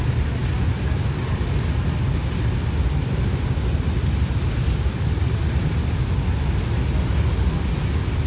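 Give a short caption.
Container freight train's wagons rolling past on the rails: a steady low rumble that does not let up.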